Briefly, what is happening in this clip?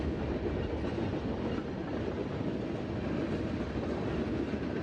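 Freight train cars rolling steadily past a grade crossing: steel wheels clattering and rumbling on the rails in a continuous loud rush.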